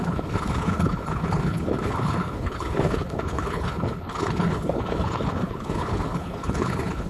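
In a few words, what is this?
car engine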